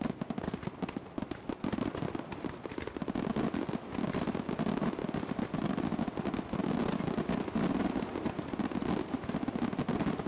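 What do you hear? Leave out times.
Fireworks display: a few separate shell bursts.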